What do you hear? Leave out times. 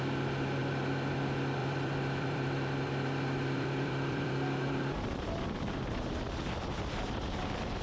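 Yamaha four-stroke outboard motor running steadily at speed, one even engine note over the rush of water in the wake.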